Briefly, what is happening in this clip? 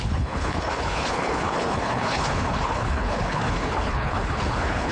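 Wind buffeting the phone's microphone.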